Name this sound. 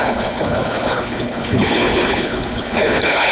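sniffing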